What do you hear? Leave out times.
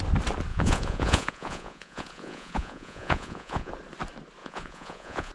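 Hiker's footsteps on a dirt and rock forest trail, a quick, even walking rhythm.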